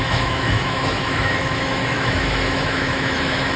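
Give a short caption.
Handheld heat gun running steadily, its fan blowing with an even hum, while it heats window-tint film to shrink it onto a car windshield.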